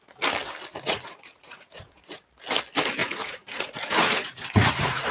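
Clear plastic bag crinkling and rustling as it is handled, in irregular bursts with a brief pause about two seconds in.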